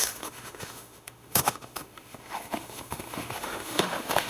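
Small cardboard snack box being torn open by hand along its perforated tab: scattered tearing and crinkling rasps, with one sharper snap about one and a half seconds in.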